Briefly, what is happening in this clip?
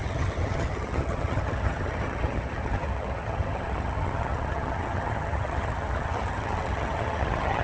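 City street traffic: passing vehicles make a steady noise with a deep low rumble.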